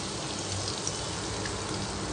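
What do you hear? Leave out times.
Butter sizzling steadily as it melts in a hot nonstick frying pan.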